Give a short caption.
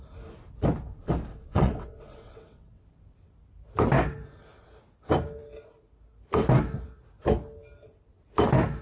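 Rusty transmission brake drum on a Land Rover Series gearbox output shaft being rocked and wiggled by hand, stuck and not coming off. It starts as soft scraping and rattling.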